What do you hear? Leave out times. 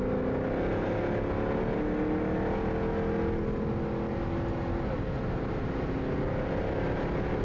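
Jaguar F-Type R's supercharged 5.0-litre V8 heard from inside the cabin while driving. The engine note climbs and falls repeatedly as the car accelerates and changes gear.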